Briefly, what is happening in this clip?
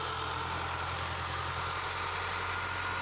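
Belarus tractor's diesel engine running steadily under load as it works a loaded trolley in mud.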